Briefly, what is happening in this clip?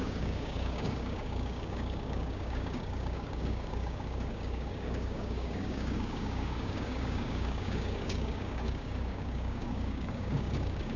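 Tractor engine running steadily with an even low throb.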